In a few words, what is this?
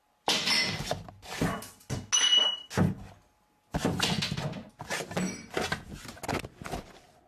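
thuds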